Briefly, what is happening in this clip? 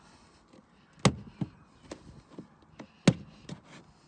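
Plastic trim removal tool prying and hands wiggling a car's plastic dashboard trim around the headlight switch, giving sharp plastic clicks and knocks as its clips are worked loose.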